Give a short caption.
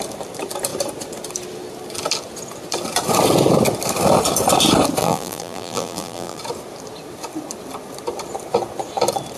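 Birds working the feeders: scattered light taps and clicks of bills and feet on the wire cages and wooden platform.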